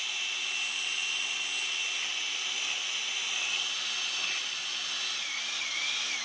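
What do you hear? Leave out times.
Handheld electric paddle mixer whirring as it stirs gypsum plaster slurry in a bucket.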